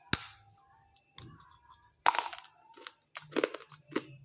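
Teeth biting into a piece of roasted multani mitti (Fuller's earth clay): one sharp snap about a third of a second in, then chewing with several separate crunches, the loudest a little past two seconds in.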